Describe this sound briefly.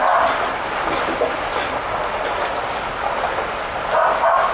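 A dog barking repeatedly in short runs of two to four barks, with small birds chirping faintly in between.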